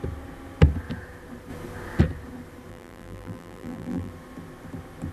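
Two sharp clicks about a second and a half apart, with a few fainter knocks, from the presenter operating the computer as the slide changes, over a faint steady hum in a small room.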